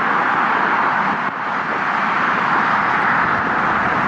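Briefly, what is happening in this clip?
Airbus A380's four jet engines running at taxi power, a steady rushing roar.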